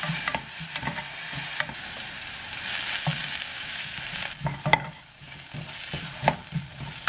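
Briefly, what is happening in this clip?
Sliced onion and green onion sizzling as they fry in a coated pot, stirred with a wooden spatula that knocks and scrapes against the pan many times.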